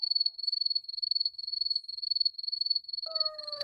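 Cricket chirping in a high, rapid trill of about four chirps a second, cutting in suddenly and stopping just before the end. About three seconds in, a long falling wail begins under it.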